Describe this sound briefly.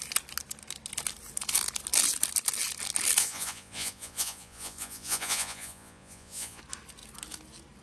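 Foil Pokémon booster pack wrapper crinkling and tearing as it is pulled open and the cards are drawn out.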